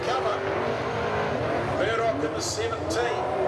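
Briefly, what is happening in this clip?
Speedway saloon car engines revving hard on a dirt oval, pitch rising and falling as the cars race through the straights and corners, with scattered short clicks.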